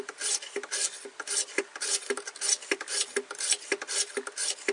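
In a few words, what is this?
knife sharpener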